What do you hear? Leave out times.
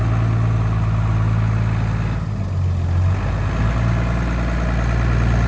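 Heavy truck's diesel engine running under load as it pulls away with a low-loader trailer.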